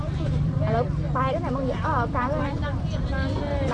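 People talking at a market stall, with a low, steady engine hum underneath.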